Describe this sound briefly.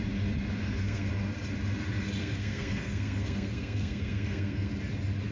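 Freight train wagons rolling past on steel rails, a steady rumble of wheels and bogies.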